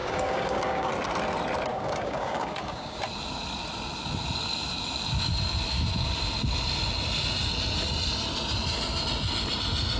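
Garden-railway model trains running on outdoor track: wagons rolling past with light clicks, then, after a cut, a small locomotive hauling coaches past with low rumbling knocks from the wheels over the track from about five and a half seconds in. A thin steady high tone runs under the second part.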